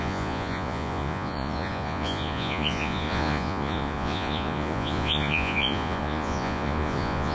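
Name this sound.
bird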